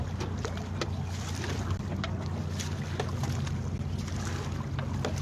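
Motorboat engine running steadily on open water, with frequent short knocks and wind on the microphone.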